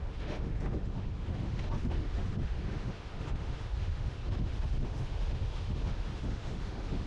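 Wind buffeting the onboard camera's microphone aboard an F18 racing catamaran under sail: a steady low rumble with the wash of water along the hulls.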